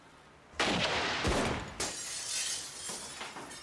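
Gunfire and shattering glass: a sudden loud crash about a second in, the heaviest hit half a second later, and the noise dying away over the next two seconds.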